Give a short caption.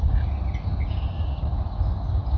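Wind rumbling on the phone's microphone, with small birds chirping above it.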